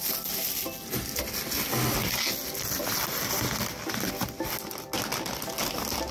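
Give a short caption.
Crinkling and rustling of plastic packaging being handled.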